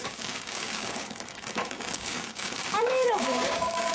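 Foil and paper gift wrap crinkling and rustling as a present is unwrapped by hand, with a voice coming in about three seconds in.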